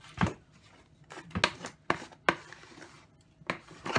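Salt being shaken out of a container onto peanuts in a slow cooker: several short rattling shakes and taps, with a pause in the middle.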